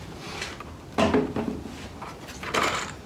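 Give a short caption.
Power drill driving a Forstner bit into hard reclaimed elm to bore a pocket hole by hand.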